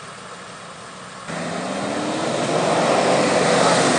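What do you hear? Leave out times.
4x4 vehicle engine revving hard, its pitch climbing, over a loud rushing noise.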